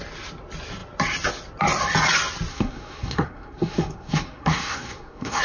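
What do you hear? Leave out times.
Wooden spatula stirring thick mango pickle in a dark nonstick pot, with irregular scrapes and knocks against the pan.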